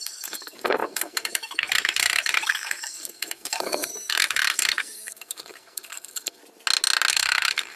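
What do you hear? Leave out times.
Rubber mallet tapping a large ceramic floor tile down into its adhesive bed, in bursts of rapid knocks with short pauses between.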